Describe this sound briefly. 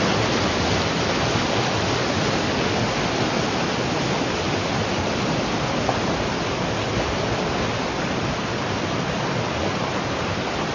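Creek water rushing steadily over rocks, an even rush of noise with no other sounds standing out.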